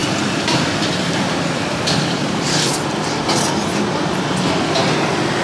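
Steady street background noise with traffic running, broken by about five short sharp clicks spread through the stretch.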